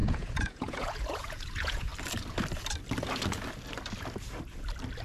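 Water lapping and slapping against the hull of a plastic sit-on-top fishing kayak, heard as short, irregular splashes and knocks, with a low rumble in the first half second.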